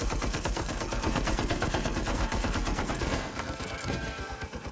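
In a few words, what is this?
machine gun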